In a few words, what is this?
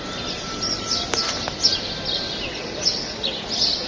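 bird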